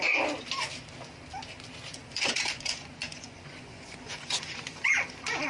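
Puppies yelping and whimpering, with a sharp high yelp about half a second in and more short cries near the end.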